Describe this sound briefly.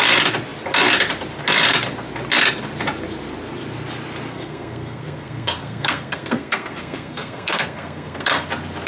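Hand socket ratchet clicking as bolts are backed out. It comes in runs of quick strokes.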